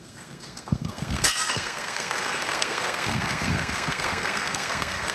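Audience applauding, the clapping swelling about a second in and then holding steady. A single sharp knock with a brief ring comes as the clapping starts.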